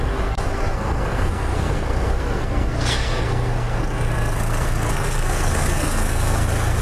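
Mahindra 575 DI tractor's four-cylinder diesel engine running steadily as the tractor drives past at low speed on its final running test after assembly. A brief hiss comes about three seconds in.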